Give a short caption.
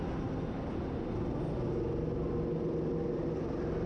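Go-kart engine running at a steady, moderate speed under safety-kart conditions, its pitch holding fairly even with small rises and dips.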